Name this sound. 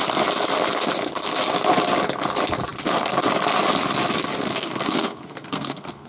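packaging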